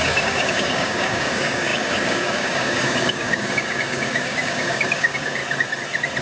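Cordless drill running a hole saw as it cuts through a wooden cabinet panel, a steady grinding whir. From about halfway through, a rapid run of short squeaks rides on top as the saw teeth bind in the cut.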